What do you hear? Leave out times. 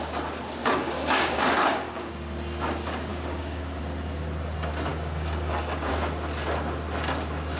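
Mini rotary drilling rig running, its engine and hydraulic drive humming steadily.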